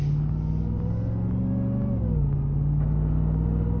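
Ram TRX's supercharged 6.2-litre Hellcat V8 pulling under acceleration. Its pitch climbs slowly, drops about two seconds in as the transmission upshifts, then climbs again.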